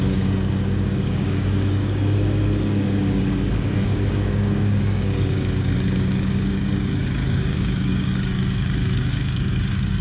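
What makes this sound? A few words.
lawn mower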